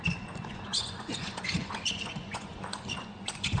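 Table tennis rally: a quick, irregular series of sharp clicks as the celluloid-type plastic ball strikes the bats and the table, with short shoe squeaks as the players shift their feet.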